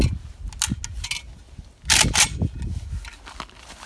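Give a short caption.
AK-pattern carbine being loaded by hand: a run of sharp metallic clicks and rattles as the magazine goes in and the action is worked.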